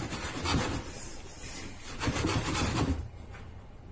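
A spatula stirring washed sesame seeds as they dry-toast in a nonstick frying pan. It makes a run of rustling, scraping strokes that stop near the end.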